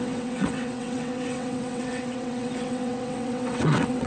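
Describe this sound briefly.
Arc welding on a steel muffler and its bracket: short bursts of welding crackle.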